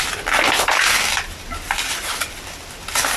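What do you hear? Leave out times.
Heavy paper pages of a large photocopy artist's book being turned by gloved hands.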